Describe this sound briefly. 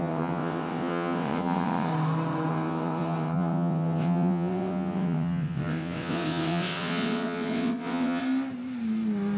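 Small racing hatchback engines being worked hard around a circuit, revving up and falling back again and again as the cars accelerate, brake and change gear.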